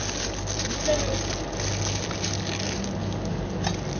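Thin plastic bag crinkling and rustling in the hands as a block of mushroom spawn is pulled out of it, with many small rapid crackles.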